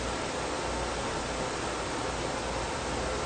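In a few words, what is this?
room tone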